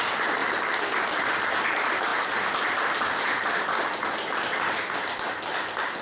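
Audience applauding: many hands clapping, slowly dying away toward the end.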